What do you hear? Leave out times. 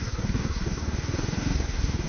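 Trials motorcycle engine running steadily at low speed over rough rocky ground.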